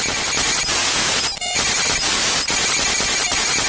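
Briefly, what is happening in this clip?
Loud, steady static-like noise spread evenly across the whole range.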